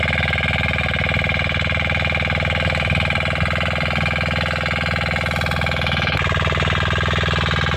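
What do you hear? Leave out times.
Kisan Kraft 300D power weeder's 6 hp diesel engine running steadily under load as its rotary tines till the soil between rows.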